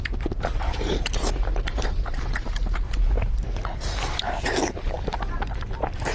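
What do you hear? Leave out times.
Close-miked wet chewing and lip-smacking on fatty roasted pork belly, with many sharp sticky clicks as plastic-gloved hands pull the greasy meat apart, over a steady low hum.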